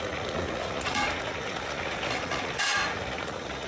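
Aluminium pot lid knocking against the pot and utensils as it is lifted off and set aside: a short metallic knock a little over a second in and a louder ringing clang near three seconds. A steady hiss of boiling macaroni water runs underneath.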